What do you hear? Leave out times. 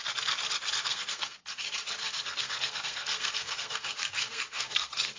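Hand sanding of a die-cast metal model car body: sandpaper rubbing back and forth over old paint and rust in quick strokes, with a few brief pauses.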